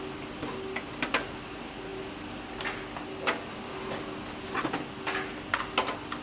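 Steady hum of an office supply-ventilation system, with a series of irregular sharp clicks over it.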